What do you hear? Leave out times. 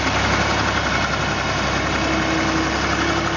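Small vintage Fordson tractor's diesel engine running steadily under load while pulling a plough.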